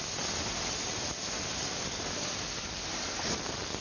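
Drained turnip greens sizzling steadily in hot olive oil with garlic in an aluminium frying pan, a constant hiss.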